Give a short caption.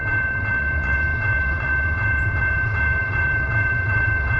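Railway level-crossing warning bell ringing steadily in an even, repeating rhythm, signalling an approaching train, over a low rumble.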